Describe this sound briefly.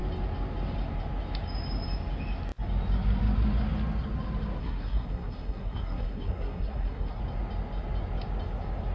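N scale model train running on the layout: a steady mechanical running noise with fast fine ticking.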